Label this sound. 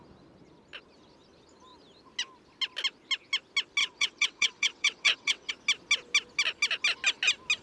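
lapwing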